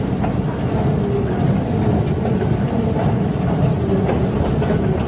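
Loud, steady low rumble of an underground MRT station's machinery, with a faint wavering hum above it.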